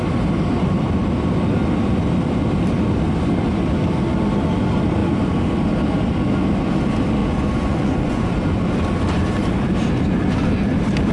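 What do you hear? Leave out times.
Steady, loud cabin noise in an Airbus A320 rolling along the ground after landing: the rumble of its IAE V2500 engines and wheels, with a faint engine whine slowly falling in pitch.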